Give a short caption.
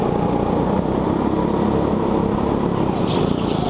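Petrol go-kart engine running under hard driving, its pitch rising and falling with the throttle through the corners. Several bursts of tyre squeal come through the turns.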